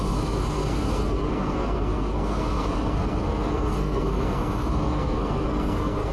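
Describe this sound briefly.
Steady low mechanical rumble with a constant hum running under it, unchanging throughout.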